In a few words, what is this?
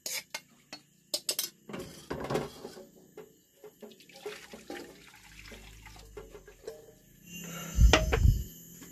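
wok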